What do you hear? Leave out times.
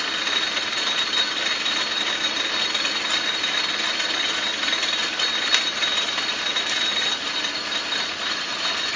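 Atlas metal lathe running in back gear on a quarter-horsepower GE electric motor, with the power feed engaged: a steady mechanical rattle of the gear train with a high gear whine.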